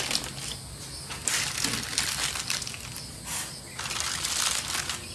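Aluminium foil crinkling in several short rustles as it is folded up around fish fillets.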